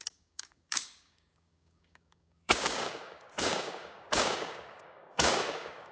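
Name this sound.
rifle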